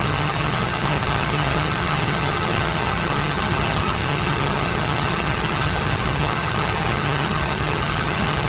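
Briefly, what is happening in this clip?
Mitsubishi Fuso Aero King double-decker bus under way, heard from the upper deck: a steady diesel engine drone with road and tyre noise.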